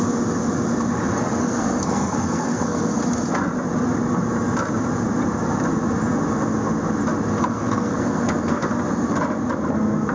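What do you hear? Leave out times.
Diesel engine and hydraulics of a log loader working steadily under load while its Rotobec grapple saw runs in short bursts, cutting through a big stump on a pushed-over tree. The saw is bumped a little at a time so the heavy stump doesn't pinch or drop on the bar.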